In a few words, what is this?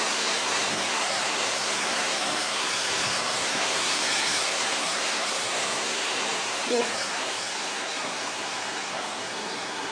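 thunderstorm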